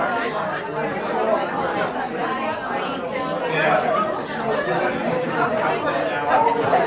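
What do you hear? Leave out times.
Indistinct chatter of a seated audience, many voices talking among themselves and overlapping at a steady level.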